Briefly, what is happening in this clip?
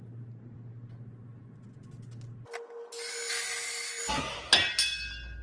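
Wire-feed (MIG) welder tack-welding steel square tubing. It starts with a quick run of short crackling blips.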